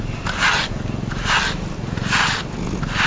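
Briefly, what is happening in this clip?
A cat purring close up.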